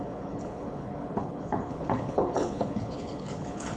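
Small clicks and crackles of a child eating and handling a piece of puri fried bread with kimchi, a quick run of them from about one and a half seconds in.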